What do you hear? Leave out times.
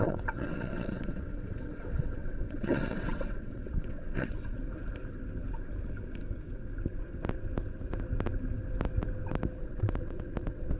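Underwater sound picked up by a camera during a breath-hold dive.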